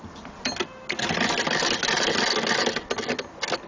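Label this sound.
sewing machine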